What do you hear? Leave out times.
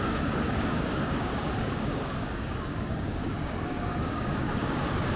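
A wooden roller coaster train running over its wooden track.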